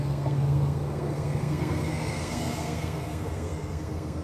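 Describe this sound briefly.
UTO U921 camera quadcopter's motors and propellers whirring in flight, the pitch rising and falling as it is throttled and steered, with a few swooping passes.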